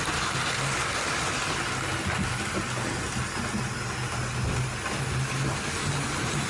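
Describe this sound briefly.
Model railway locomotive running round the track.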